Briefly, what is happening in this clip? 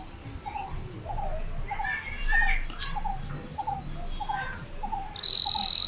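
Frogs and insects calling.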